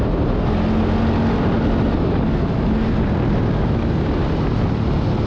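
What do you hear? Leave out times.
CFMoto quad's engine running as the machine is ridden, its pitch rising and falling with speed.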